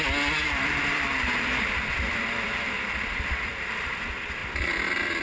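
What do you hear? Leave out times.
Motocross dirt bike engine heard from the bike itself, revving up and falling back again and again as the rider accelerates, shifts and backs off along the track.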